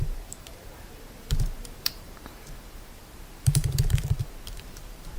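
Keystrokes on a computer keyboard: a few separate key presses, then a quicker run of several keys about three and a half seconds in, as a word is typed.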